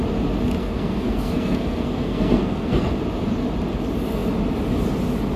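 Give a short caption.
Moscow Metro train, a Moskva-2019 set, running between stations, heard from inside a car: a steady, loud rumble of wheels and traction gear.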